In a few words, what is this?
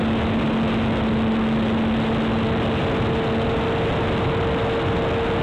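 model airplane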